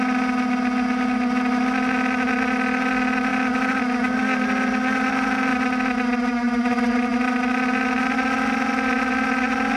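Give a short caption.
Drone's propellers and motors whining steadily, recorded by the drone's own onboard camera in flight. The pitch dips and rises slightly a few times.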